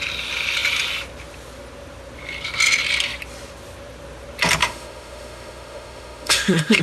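Small 3D-printed plastic turtles being handled on a workbench: two brief soft scraping sounds, a sharp click about four and a half seconds in, then a cluster of clicks and short squeaks near the end as their shells are pressed.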